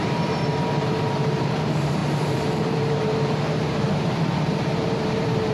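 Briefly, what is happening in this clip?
MTR M-Train electric multiple unit running, a steady rumble with faint whining tones.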